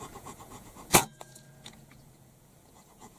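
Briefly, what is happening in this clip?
Low outdoor rustle and handling noise broken by several sharp clicks and knocks.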